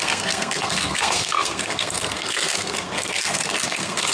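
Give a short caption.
Plastic packaging bags crinkling and rustling as the tower fan's plastic stand pieces are unwrapped by hand, thinning to scattered light clicks of the hard plastic parts being handled in the later part.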